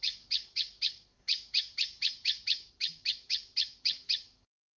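Prinia (prenjak) calling: a rapid series of sharp, high chirps, about four a second, in three runs of about six notes broken by short pauses, stopping near the end.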